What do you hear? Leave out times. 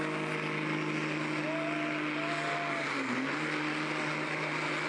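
Tractor-pulling tractor's engine running loud at steady high revs under load.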